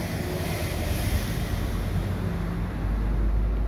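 Maspion MV-300 NEX wall exhaust fan running steadily in exhaust mode: an even rush of moving air over a low rumble that swells near the end. In this mode it runs a little slow, which the owner notices but cannot explain.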